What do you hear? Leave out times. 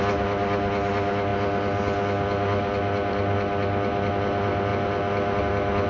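Steady machine hum made of several even tones, like a small electric motor running.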